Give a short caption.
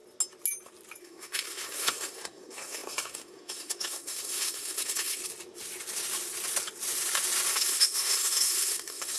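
Clear plastic wrapping crinkling in stretches as stainless steel tumblers are wrapped and packed into a soft suitcase, with a few light knocks.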